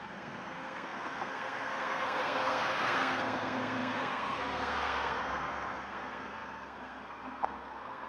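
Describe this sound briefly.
A vehicle passing by.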